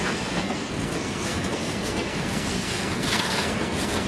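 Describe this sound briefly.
A train hauled by EMD diesel locomotives rolling steadily past at close range: a continuous rumble with repeated clicks as wagon wheels cross rail joints.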